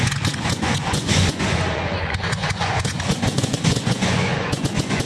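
Aerial fireworks shells bursting in rapid succession: a dense, unbroken barrage of sharp bangs and crackles, several a second.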